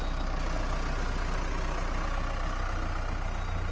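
Tractor diesel engine running steadily at close range, a low, even engine hum with no revving.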